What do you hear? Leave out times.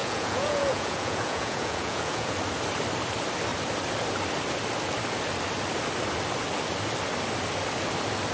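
Small waterfall on a mountain stream: a strong current rushing and splashing white over rocks, a steady, intense rush of water.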